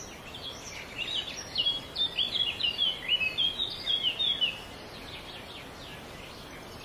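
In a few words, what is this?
songbird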